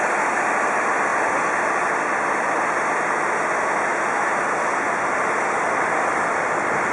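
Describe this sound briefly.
Fire-engine diesel engines running at idle: a steady, even rushing noise with a faint low hum under it.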